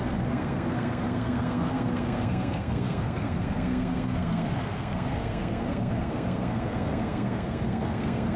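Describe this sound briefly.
Several racing stand-up jet skis' engines droning steadily across the water, pitch wavering as they accelerate and turn through the buoy course.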